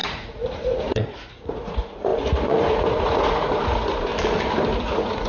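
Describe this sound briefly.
A child's three-wheeled kick scooter rolling across a tiled floor on its plastic wheels.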